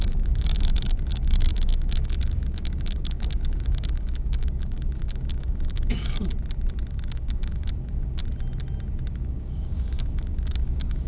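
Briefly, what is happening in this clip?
Car driving, heard from inside the cabin.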